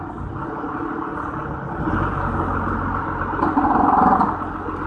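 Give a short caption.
Forklift engine running as it drives a heavy steel plate onto a truck bed.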